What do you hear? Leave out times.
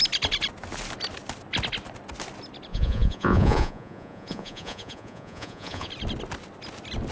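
A small bird chirping in short high trills, several times, over light taps of hooves on a wooden balance beam.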